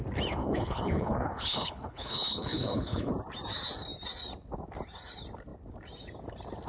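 Warthog squealing in distress as a lioness catches and holds it: a dozen or so high-pitched shrieks, some short and some drawn out, over a low rumble of wind on the microphone.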